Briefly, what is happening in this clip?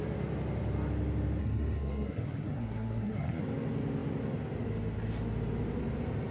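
NefAZ 5299.40 city bus's engine and drivetrain heard from inside the passenger cabin while under way, the engine note rising and falling with speed.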